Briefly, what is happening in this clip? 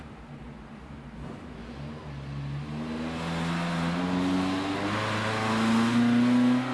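2.5-litre Millington Diamond four-cylinder race engine in a Ford Escort Mk2 rally car, running on a rolling-road dyno during ECU mapping.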